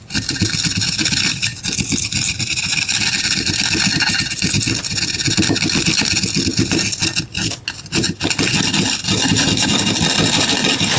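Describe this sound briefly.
A flat-blade screwdriver scraping caked, dried soil off a rusted iron ripping tine.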